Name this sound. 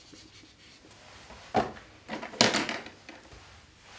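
whiteboard eraser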